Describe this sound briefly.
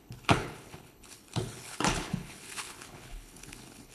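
Black plastic wrapping being torn and crumpled off a cardboard parcel by hand: irregular crinkling with sharper ripping sounds now and then.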